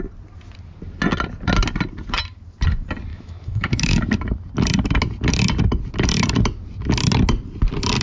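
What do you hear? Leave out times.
Socket ratchet clicking in runs as M10 nylock nuts are tightened onto eyelet bolts through galvanised steel angle brackets. Between the runs the steel parts clink and scrape as they are handled.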